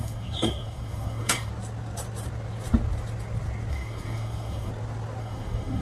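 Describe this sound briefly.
Aluminium ladder being climbed: scattered knocks and clicks of boots on the metal rungs.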